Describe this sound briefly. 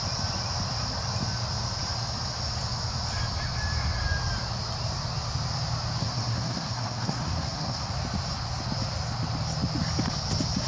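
Hoofbeats of a grey Thoroughbred-cross horse cantering on grass under a rider.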